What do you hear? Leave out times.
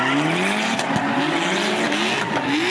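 Drift cars' engines revving hard, their pitch sweeping up and down over and over as the throttle is worked through a slide, with tyre squeal. The notes of more than one engine overlap at times, and a few sharp pops cut through.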